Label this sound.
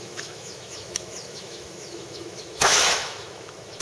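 pistol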